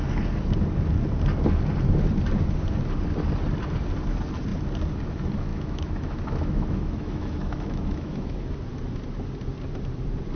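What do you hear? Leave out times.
Car driving slowly on a dirt and gravel lane, heard inside the cabin.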